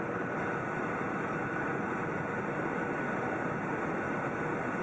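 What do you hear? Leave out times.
Cabin noise of a Boeing 737 on final approach, heard beside the wing and its CFM56 turbofan engine: steady engine and airflow noise with a steady high whine.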